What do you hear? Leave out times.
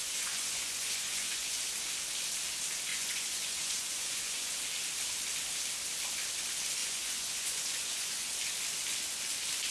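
Heavy rain falling steadily: an even, high hiss of many drops with scattered faint drop ticks.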